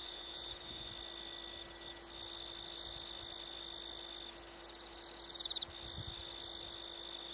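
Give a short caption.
A steady high-pitched chorus of insects.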